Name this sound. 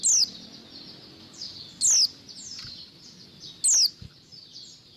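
white-eye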